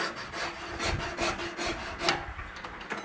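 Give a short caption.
Hand tools working wood.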